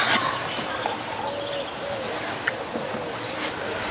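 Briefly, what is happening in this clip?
A kitchen knife slicing through soft burger buns and tapping on a wooden cutting board, quiet.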